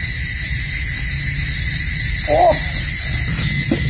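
Forest insects chirring in a steady, softly pulsing high-pitched drone. A brief vocal sound comes about two and a half seconds in, and a small click near the end.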